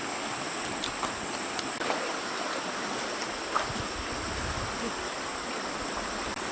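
Steady rushing of a flowing stream, with a few faint clicks over it.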